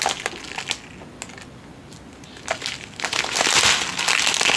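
Strip of plastic bags of diamond painting drills crinkling as it is handled: a flurry of crackles at first, a lull of about two seconds, then crinkling again from about three seconds in, loudest near the end.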